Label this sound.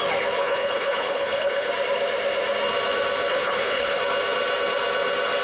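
CNC lathe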